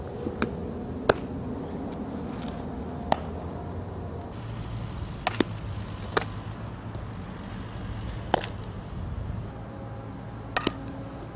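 About ten sharp knocks of a softball smacking into leather fielding gloves during pitching and infield practice, spaced one to two seconds apart, some in close pairs, the loudest about a second in. A steady outdoor hiss runs underneath.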